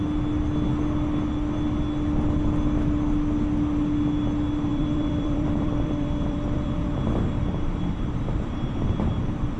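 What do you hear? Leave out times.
701-series electric multiple unit with renewed VVVF inverter drive running along the line, heard from inside the passenger car.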